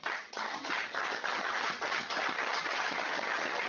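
Audience applauding: clapping starts just after the beginning, swells within the first second and holds steady.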